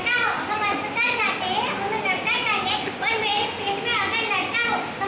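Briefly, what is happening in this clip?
A high-pitched woman's voice calling out in quick rising and falling phrases, without a break.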